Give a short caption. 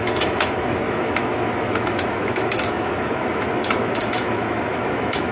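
Ratchet and socket on an extension working in the valve-inspection opening of a Suzuki DR-Z125 cylinder head: short metallic clicks in small irregular clusters, over a steady hiss.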